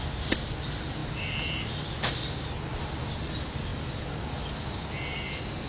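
Steady background hiss and low rumble, with faint short chirps and two sharp clicks in the first few seconds.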